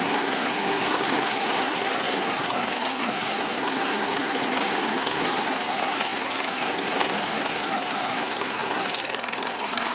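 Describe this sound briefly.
Cub Cadet 127 garden tractor's single-cylinder Kohler engine running steadily under load, driving its 48-inch mower deck through the grass.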